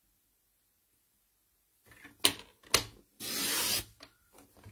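Stampin' Up sliding-blade paper trimmer cutting a strip of cardstock: two sharp clicks, then about half a second of scraping as the blade carriage slides down the track through the card, and a few small clicks near the end.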